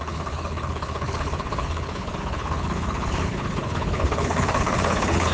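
Tractor's diesel engine running steadily, getting louder about three and a half seconds in.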